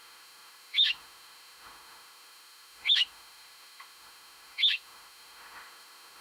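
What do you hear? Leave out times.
Cape sparrow calling.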